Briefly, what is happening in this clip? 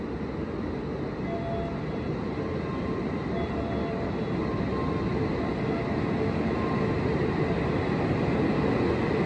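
A JR Hokkaido H5 series Shinkansen train pulls out of the station and gathers speed past the platform.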